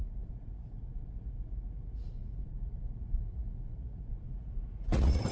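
Low, steady rumble of a car's engine and tyres heard from inside the cabin, then about five seconds in a sudden loud crash as the car collides with another car.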